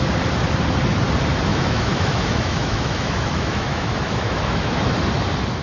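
Steady wash of ocean surf and wind on a sandy beach, with the last guitar notes dying away in the first half-second; it fades out at the very end.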